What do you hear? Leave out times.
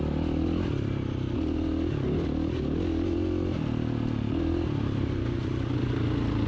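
Dirt bike engine running under load, its pitch rising and falling repeatedly as the throttle is worked on and off.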